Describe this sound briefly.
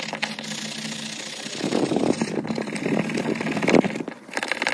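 Knife blade scraping crusted rust off an old iron skeleton key on a wooden board.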